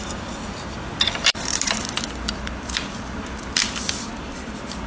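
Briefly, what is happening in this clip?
Small clicks and taps of a scale-model Ford F-150 pickup's plastic chassis, wheels and axles being taken apart by hand on a wooden tabletop.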